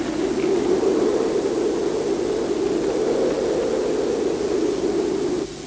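Mountain wind blowing as a steady, low rushing hiss that swells and ebbs slowly, cutting off abruptly near the end.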